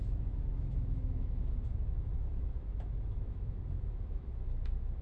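Steady low engine and road rumble heard inside a moving double-decker bus, easing a little as the bus slows, with a few faint clicks or rattles from the cabin.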